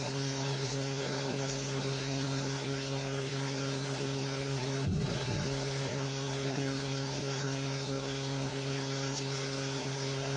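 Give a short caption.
A faint, steady low hum.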